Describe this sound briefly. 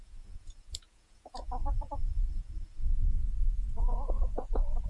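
Chickens clucking in several short runs of clucks, over a low rumble.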